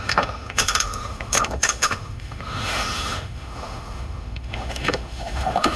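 Light metallic clinks and taps as a belt tensioner and its long mounting bolt are set in place on the engine and the bolt is threaded in by hand, most of them about a half to one and a half seconds in, with a brief rustle about two and a half seconds in.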